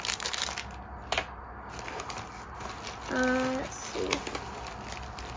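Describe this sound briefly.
Plastic packaging crinkling and rustling as it is handled and rummaged through, with irregular crackles.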